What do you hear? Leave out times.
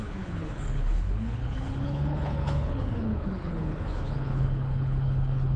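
Dennis Dart single-deck bus engine heard from on board, running at a steady note with a faint high whine.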